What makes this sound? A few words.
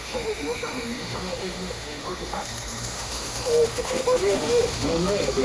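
people talking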